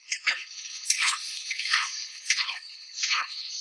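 Metal spatula stir-frying a wok full of shrimp, squid, potato and freshly added onion: a series of irregular scrapes and tosses against the iron wok over a steady sizzle.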